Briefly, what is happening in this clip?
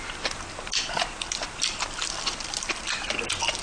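Crunching and chewing on spicy stir-fried swimming crab, crab shell cracking between the teeth in many short crackles and clicks.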